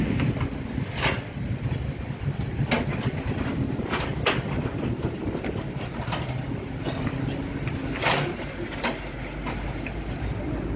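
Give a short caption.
Mini excavator's diesel engine running steadily.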